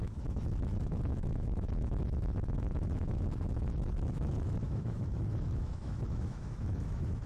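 Loud, steady roar of wind buffeting the microphone at high speed, mixed with longboard wheels rolling on asphalt during a downhill run.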